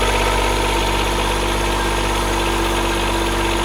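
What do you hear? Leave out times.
John Deere 1025R compact tractor's three-cylinder diesel engine idling steadily.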